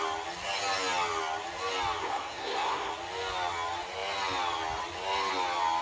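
Steel axe head being sharpened by hand on a flat stone: a scraping, whining tone that rises and falls with each back-and-forth stroke, about one and a half strokes a second.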